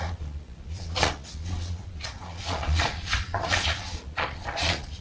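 Paper pages of a book being turned and handled: a series of soft, faint rustles.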